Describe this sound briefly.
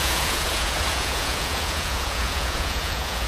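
Fountain jets splashing into a stone basin.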